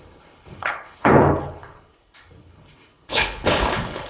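A few sharp knocks and thuds: a light one just under a second in, the loudest a moment later with a short ringing tail, then two more in quick succession near the end.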